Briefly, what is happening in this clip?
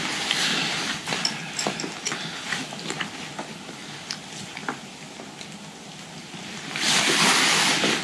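Rustling and scraping of a backpack's nylon hip belt and straps, in irregular bursts, as hands fit zip ties to repair the torn belt.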